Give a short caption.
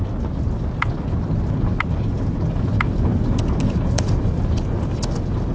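Steady rain hiss.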